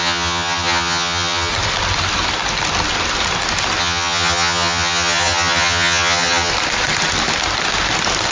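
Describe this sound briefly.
HO scale model train running on KATO Unitrack: a steady rolling rattle of small wheels on track, with dense fine clicking.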